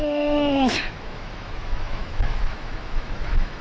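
A person's long drawn-out wail, falling slowly in pitch and ending in a quick upward squeak about a second in, like a strained, playful cry while hanging from a bar. After it, low rumbling noise with several loud bumps on the microphone.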